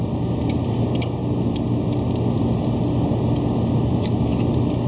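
Scattered light clicks and taps of a hand working at a hose clamp and hoses beside a diesel injection pump, over a steady low machine hum.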